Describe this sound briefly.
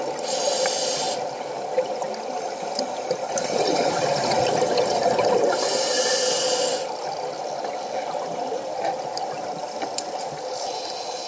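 Scuba diver breathing underwater through a regulator.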